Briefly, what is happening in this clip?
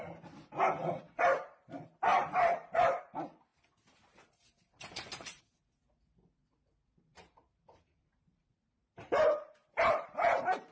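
A dog barking in quick strings of sharp barks.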